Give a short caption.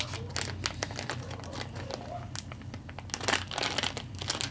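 Plastic bait bag of soft-plastic fishing lures crinkling and crackling as it is handled, a dense run of irregular sharp crackles.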